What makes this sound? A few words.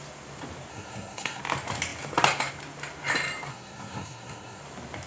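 handling noise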